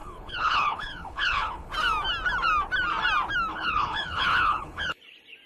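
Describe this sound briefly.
A flock of birds calling loudly.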